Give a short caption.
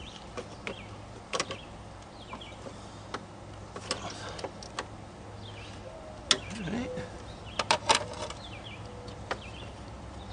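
Irregular clicks, taps and light knocks of hands and tools on plastic and metal parts down in a car's engine bay, around the cooling fan assembly, which is being felt over for its fasteners.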